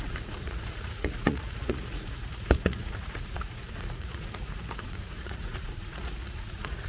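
Light rain falling: a faint steady wash with scattered drops ticking, and a few louder taps between a half and two and a half seconds in.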